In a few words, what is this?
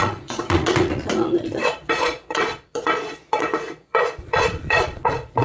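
wooden spoon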